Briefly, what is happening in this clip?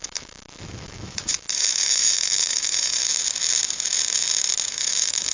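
Wire-feed welder arc sizzling steadily as a bead is run along the mini bike frame tube, in two runs.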